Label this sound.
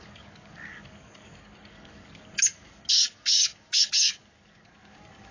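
black francolin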